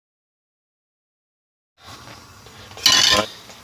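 A brief, loud clatter of metal kitchenware about three seconds in, after two seconds of silence and some faint handling noise, followed by a single sharp click just before the end.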